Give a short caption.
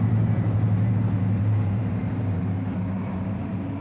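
Class 55 Deltic diesel locomotive's twin Napier Deltic two-stroke engines running at a steady low pitch.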